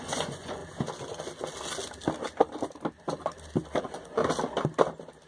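Hands rummaging through packaged cosmetics, plastic wrappers rustling and crinkling with a steady run of irregular clicks and small knocks.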